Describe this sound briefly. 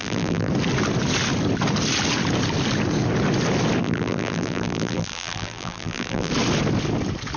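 Wind buffeting the microphone and choppy water splashing against a small boat's hull.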